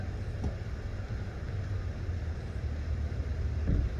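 Low steady rumble of an idling car, with one short thump near the end.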